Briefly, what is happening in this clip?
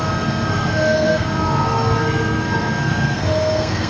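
Liebherr R 944 hydraulic crawler excavator's diesel engine running steadily under load, with whining tones that come and go as the boom and upper structure move.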